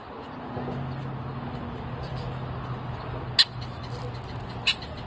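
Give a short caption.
Brewer's blackbirds giving sharp clicking calls: a few single clicks.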